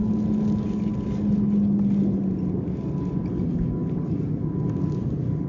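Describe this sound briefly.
A boat motor's steady low hum.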